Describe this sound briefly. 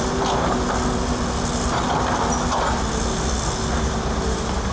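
Caterpillar 320D hydraulic excavator working: a steady diesel drone with a pitched whine that comes and goes, broken by irregular clanks and knocks of the bucket and rubble.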